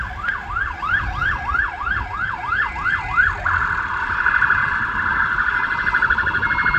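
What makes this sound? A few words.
siren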